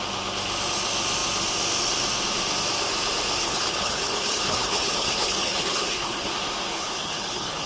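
Belt grinder running with a steady hum while a thin steel knife blade is held against the moving abrasive belt, adding a hissing grind. The grinding hiss stops about six seconds in and the belt runs on alone.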